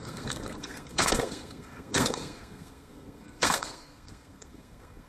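Shotgun fired three times in quick succession, about a second and then a second and a half apart. Each loud, sharp report is followed by a short echo.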